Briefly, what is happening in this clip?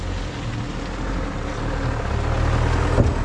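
Vehicles driving across an old timber plank bridge: engines running close by and the loose boards giving sharp knocks under the wheels, over wind on the microphone.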